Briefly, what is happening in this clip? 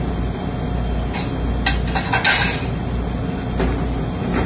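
Spaghetti sizzling and steaming in an aluminium pan over a gas burner against a steady low rumble.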